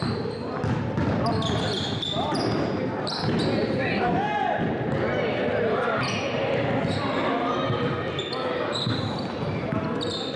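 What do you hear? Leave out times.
Basketball game in a gym: a ball bouncing on the hardwood floor, sneakers squeaking in short bursts as players cut and run, and players' voices and chatter, all echoing in the large hall.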